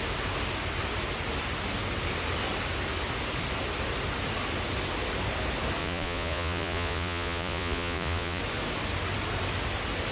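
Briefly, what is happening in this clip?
Steady, even rushing noise with no distinct splashes, calls or other events.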